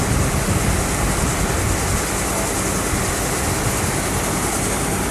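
Rice combine harvester's engine and unloading auger running steadily while threshed rice is discharged into a truck bed: a dense, even machine noise with a low hum underneath.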